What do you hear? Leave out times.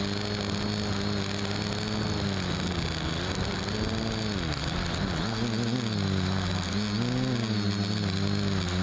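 FPV quadcopter's electric motors and propellers, recorded by its onboard camera, buzzing steadily with a pitch that rises and falls as the throttle changes.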